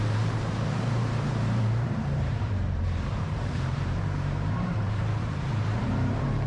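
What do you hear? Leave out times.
Kawasaki Teryx side-by-side's V-twin engine running steadily while driven, with tyres throwing water and mud on a wet rock tunnel floor.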